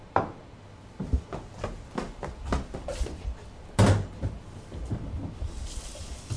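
Kitchen clatter: a string of sharp knocks and bangs, like cupboards and crockery being handled on a counter, the loudest about four seconds in. Near the end a kitchen tap starts running into a stainless steel sink.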